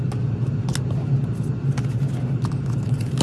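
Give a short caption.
Light clicks and taps of photocards being handled and set down on album covers, a dozen or so scattered through, over a steady low hum.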